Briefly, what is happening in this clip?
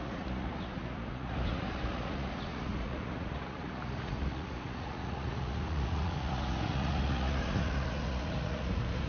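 Road traffic.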